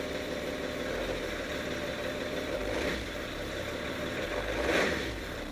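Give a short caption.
BMW 325d's M57 3.0-litre straight-six turbodiesel idling at the twin tailpipes just after its first start with the diesel particulate filter removed.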